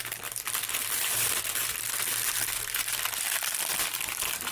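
Clear plastic packaging crinkling as it is handled, a dense run of fine crackles, loudest a little before four seconds in.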